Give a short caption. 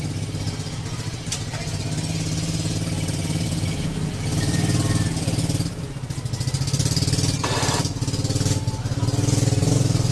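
Epson L3110 printer running its ink head-cleaning cycle, its carriage motor and gear train turning with a steady low hum. It is the normal running sound, with the encoder disc and gears turning in step again.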